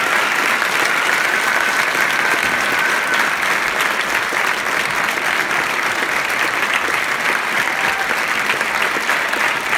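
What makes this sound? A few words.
audience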